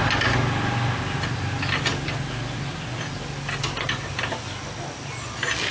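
Scattered light metallic clicks and taps of hand tools working on the open cylinder head of a stopped single-cylinder diesel walking-tractor engine, over a low hum that fades out in the first second or two.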